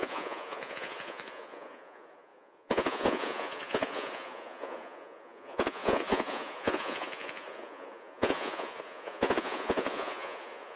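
Fireworks display: aerial shells bursting with sharp bangs in clusters every second or two, each bang followed by a dense crackle that slowly fades.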